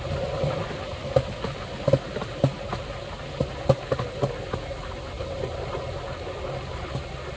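Skateboard wheels rolling on smooth polished concrete, a steady low rumble heard from on the board's deck, with a handful of sharp clicks and knocks in the first half.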